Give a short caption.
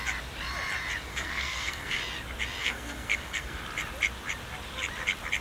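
Ducks quacking on and off, mixed with many short chirps of small birds, over a steady low rumble.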